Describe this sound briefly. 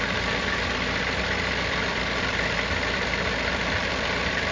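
An engine idling steadily.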